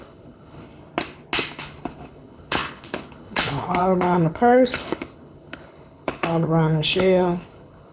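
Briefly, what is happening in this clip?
Nippers snipping cured resin drips off the edges of a resin-coated plastic purse shell.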